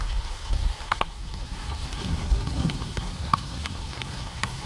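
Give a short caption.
Rain falling on the sea and the outrigger boat, an even hiss with scattered sharp ticks of drops striking the camera, over a heavy low rumble of wind on the microphone.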